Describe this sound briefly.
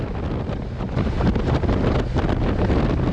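Wind rushing over the microphone on a moving motorcycle, with the steady drone of the Honda NT1100's parallel-twin engine underneath.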